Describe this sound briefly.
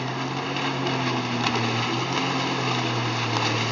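Personal watercraft (jet ski) engine running at speed.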